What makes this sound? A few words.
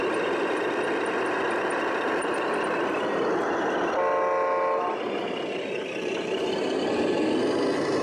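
RC truck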